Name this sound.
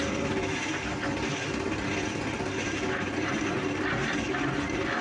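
wood lathe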